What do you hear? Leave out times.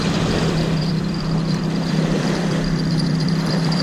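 A steady low engine drone with wind buffeting the microphone and small waves lapping at the shore.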